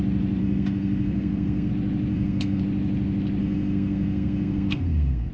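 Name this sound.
car engine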